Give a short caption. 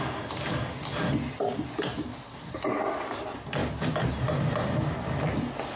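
Clunks, scrapes and rattles of heavy steel machine parts being handled as a chuck is fitted onto a dividing head on a lathe's cross slide.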